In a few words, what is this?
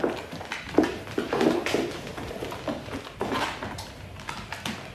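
dog footsteps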